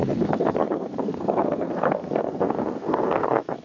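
Wind buffeting the camcorder's microphone: loud, gusty rumble and rush that dips just before the end.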